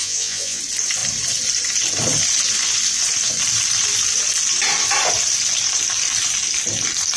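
Cut flat beans and brinjal pieces sizzling in hot oil in a nonstick kadai as they are tipped in to sauté, a steady sizzle that builds. There are a couple of light knocks about four and a half seconds in, and the sound cuts off suddenly just before the end.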